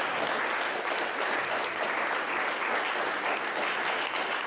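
Audience applauding steadily: many people clapping at once in a room, a dense even patter.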